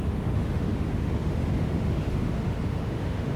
Jizazalay, Ponso no Tao - Hiding in the rock cave
Hiding in the rock cave, sound of the waves
Zoom H2n MS +XY
Lanyu Township, Taitung County, Taiwan, 29 October 2014, 10:40